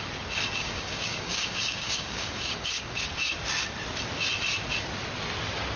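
Garden hose jet spraying water onto a painted tumbler: a steady hiss with irregular splashing surges several times a second as the stream moves over it, rinsing the dish-soap-coated spray paint off.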